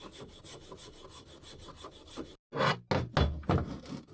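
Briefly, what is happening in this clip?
A scouring pad scrubbing rust off a steel hatchet in quick, even back-and-forth strokes, in three separate bouts. A few sharp knocks come between the bouts as the hatchet is handled.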